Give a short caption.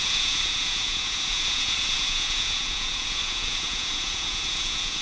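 Typhoon rain falling steadily on a wet street, a continuous hiss.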